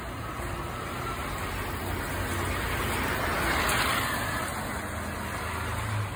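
Scania K410 coach's rear-mounted diesel engine pulling away and passing close by. Its rumble and a rush of noise build to a peak about halfway through, then ease off as it moves away.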